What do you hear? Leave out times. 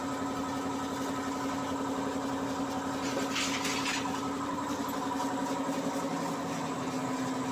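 Steady mechanical hum, like an engine running in the workshop.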